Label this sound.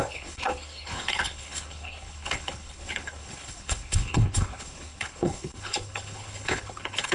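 spray can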